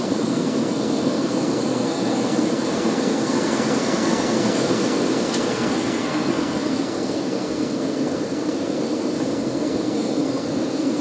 koeln airport, entering plane
recorded july 18, 2008.